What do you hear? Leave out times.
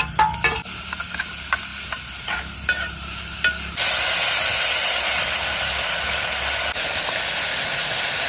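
Chopped onion and tomato frying in hot oil in a pot over a wood fire.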